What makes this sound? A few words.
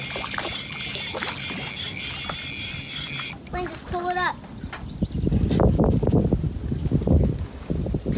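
child laughter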